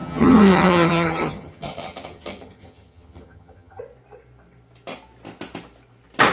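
A man bursts into loud laughter, then keeps laughing in quieter, broken breathy bursts, with a sharp slap or clap near the end.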